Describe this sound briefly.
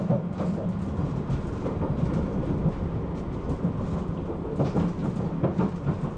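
Tram running along its line: a steady rumble of wheels on rails.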